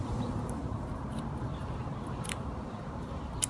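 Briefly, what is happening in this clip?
Steady low background rumble with a few faint small clicks as plastic and rubber parts of a water pressure regulator cartridge are handled and pressed together.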